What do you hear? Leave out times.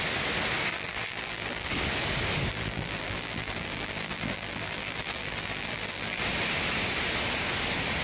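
Heavy rain pouring down in a sudden flash storm, a steady hiss.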